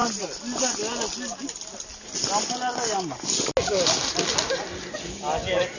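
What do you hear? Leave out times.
Indistinct voices of a group of people talking and calling out to each other, in short phrases with pauses.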